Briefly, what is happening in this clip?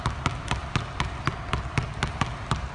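Basketballs dribbled hard and fast on a hardwood gym floor, a rapid run of bounces echoing in the hall, at times two balls going at once.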